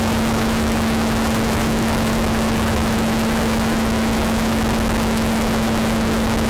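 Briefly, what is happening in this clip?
Blade 360 CFX electric RC helicopter heard through its own onboard camera: a loud motor-and-rotor hum held at one steady pitch, buried in heavy wind rushing over the microphone.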